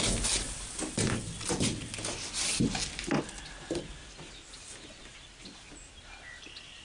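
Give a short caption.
Knocks, thumps and scuffs of a person climbing out over the side of a metal grain truck bed: boots and hands striking the steel wall.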